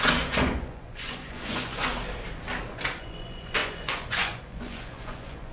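A long plastic ruler being handled on a drafting table: a string of short scrapes, knocks and slides as it is lifted, swung round and laid back down on the cloth.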